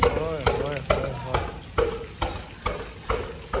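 Footsteps squelching through wet mud and shallow water, about two steps a second. A voice is heard briefly in the background about half a second in.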